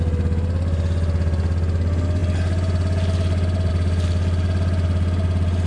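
Single-cylinder engine of a 2007 Yamaha Kodiak 350 ATV idling steadily.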